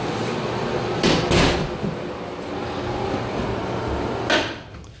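Bathroom vanity cabinet door knocking shut, two quick knocks about one and a half seconds in, over a steady rushing hiss. A third click about four and a half seconds in, after which the hiss dies away.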